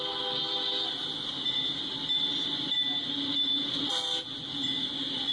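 Air horn of an approaching CN freight locomotive sounding a multi-note chord. A long blast ends about a second in and a short toot follows about four seconds in, part of the long-long-short-long grade-crossing signal.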